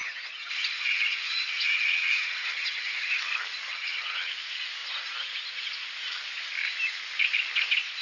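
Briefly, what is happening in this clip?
Dense chorus of frogs croaking over one another.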